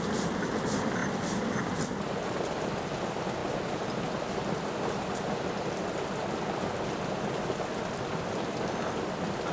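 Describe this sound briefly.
Continuous rasping hiss of a hand grater scraped back and forth over a wooden board, grating a white paste.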